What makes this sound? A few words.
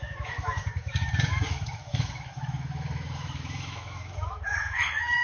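rooster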